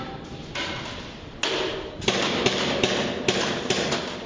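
Indoor airsoft gunfire: a run of sharp, irregularly spaced cracks and knocks, several a second, starting about one and a half seconds in.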